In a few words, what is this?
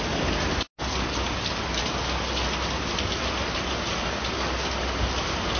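rain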